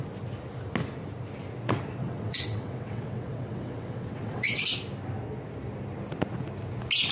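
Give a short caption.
Caged lovebirds giving short, high-pitched chirps in scattered bursts.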